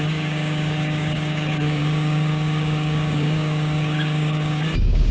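Crane truck's engine running at a steady speed, a constant even hum. About four and a half seconds in, the sound cuts to a low wind rumble on the microphone.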